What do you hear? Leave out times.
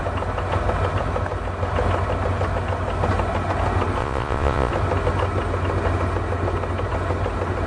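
Small metal lathe running steadily with a low hum as it drills and counterbores mounting holes in a cast aluminium bracket.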